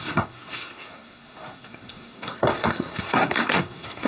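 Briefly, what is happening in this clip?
Plastic knocking and clattering as a small plastic enclosure is set down in a large clear plastic tub and its clip-on lid is pulled off and laid beside it, in three short bursts of clicks and knocks.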